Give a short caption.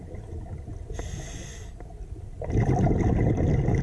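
Scuba diver breathing through a regulator underwater: short hissing inhales alternating with long rumbling, bubbling exhales.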